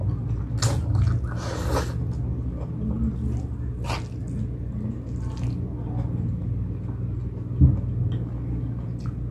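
Close-miked eating of palabok noodles: wet chewing and slurping in a few short bursts, with a soft knock about seven and a half seconds in over a steady low hum.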